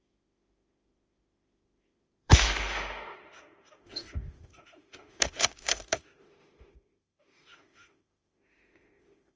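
A single gunshot about two and a half seconds in, echoing away over about a second. It is followed by a quick run of sharp knocks and rustles.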